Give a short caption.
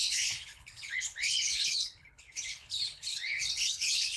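A cage of lovebirds chattering.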